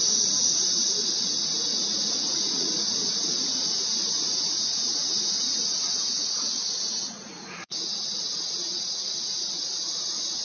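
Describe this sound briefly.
A dense, steady, high-pitched insect chorus.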